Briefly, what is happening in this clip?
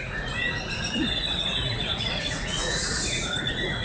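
Several caged white-rumped shamas (murai batu) singing at once: a dense overlap of loud whistles, trills and rapid chattering phrases.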